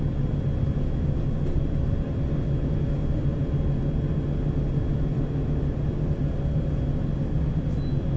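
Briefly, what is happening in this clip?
Volgabus-5270.G2 city bus, fuelled by liquefied natural gas, under way: a steady low drone of engine and road noise inside the cabin.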